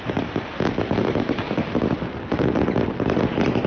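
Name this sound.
fireworks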